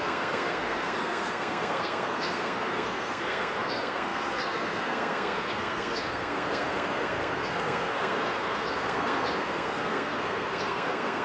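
Steady outdoor background noise with small birds' short, high chirps scattered throughout.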